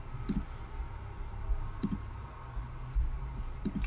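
A few faint computer mouse clicks, about three spread out over a low steady hum.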